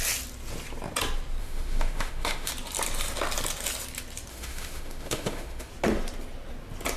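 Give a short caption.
Trading-card boxes being opened and their foil-wrapped packs handled: irregular crinkling and tearing of wrappers, with scattered sharp taps of cardboard and packs on the table.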